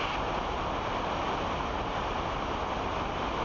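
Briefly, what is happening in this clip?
Weight-shift ultralight trike in cruising flight: its rear-mounted engine and pusher propeller running steadily under a loud rush of wind over the microphone.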